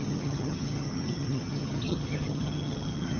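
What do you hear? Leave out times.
Outdoor ambience of insects trilling steadily in a high pitch, over a low steady hum.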